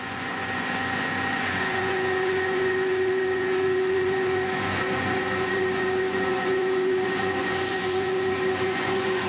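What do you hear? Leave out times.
Rail grinder DR80210 pulling out and passing close by at low speed, its engines running loud and steady with a constant whine over the noise of the moving train.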